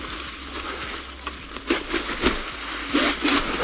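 Dry leaf litter and twigs rustling and crunching under an electric scooter's tyres and a rider's feet on a forest trail, with several knocks in the second half.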